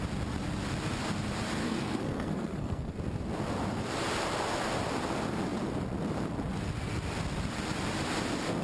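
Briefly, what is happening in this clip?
Sea-Doo personal watercraft running across open water.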